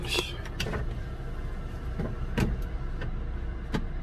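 Steady low hum inside a car cabin, with a few short knocks and rustles as the handheld camera is jostled about.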